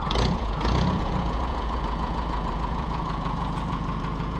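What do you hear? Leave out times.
1948 Farmall Cub's four-cylinder flathead engine being cold-started by hand crank after a winter's rest: a series of sharp clacks while it is cranked.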